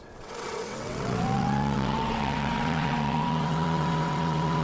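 Toro 60V battery-powered walk-behind mower's electric motor starting up. The blade spins up with a rising whine that levels off to a steady pitch about two seconds in, then the motor runs steadily at full speed.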